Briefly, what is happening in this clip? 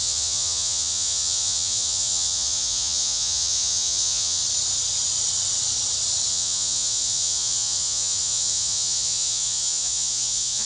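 Steady high-pitched chorus of insects in tropical forest, a continuous buzzing drone with a low rumble underneath.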